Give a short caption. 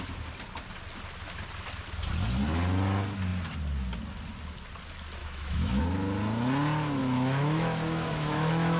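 Off-road 4x4 engine revving up and down repeatedly under load.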